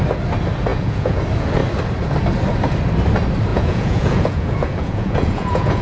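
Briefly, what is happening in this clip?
Empty covered hopper cars of a long freight train rolling past at a steady speed: a continuous low rumble with the clickety-clack of the wheels on the rail.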